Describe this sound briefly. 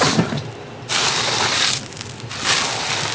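Egg fried rice being stir-fried in a wok: a metal ladle repeatedly scrapes and tosses the rice over the wok burner's steady hum.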